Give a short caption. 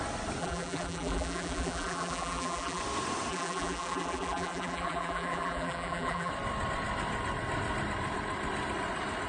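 Boat-mounted single-cylinder horizontal diesel engine running steadily.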